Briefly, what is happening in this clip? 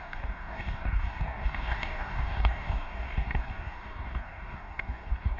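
Bicycle rolling fast down a gravel forest road: tyres crunching and the bike rattling over loose stones, with wind buffeting the mic.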